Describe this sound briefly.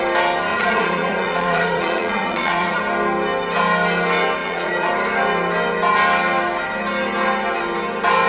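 The five largest bells of the Collegiata's nine-bell De Poli peal in F, electrically swung in an Italian festive ringing, with their strokes overlapping in a continuous ringing.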